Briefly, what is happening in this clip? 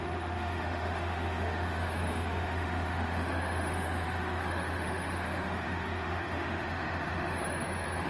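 Mount Washington Cog Railway diesel locomotive running as it moves a passenger coach along the cog track.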